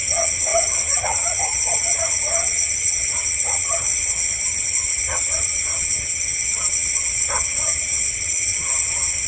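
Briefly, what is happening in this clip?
Night insect chorus of crickets and cicadas: a steady, high-pitched, many-layered trilling.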